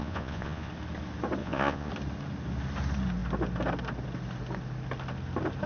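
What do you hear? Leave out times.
Rain on the car's roof and windshield heard from inside the cabin, over a low steady engine hum from a car descending a steep road in low gear, with scattered clicks.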